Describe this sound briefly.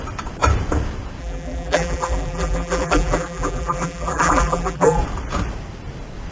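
Irregular light clicks and knocks of a screwdriver and small hardware against an aluminium extrusion frame, about a dozen spread out with quiet between, a few sharper than the rest.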